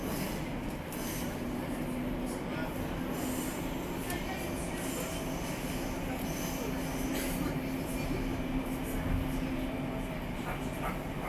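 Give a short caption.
Cabin noise of a Moscow Metro 81-765/766/767 'Moskva' train running through a tunnel: a steady rumble and rush.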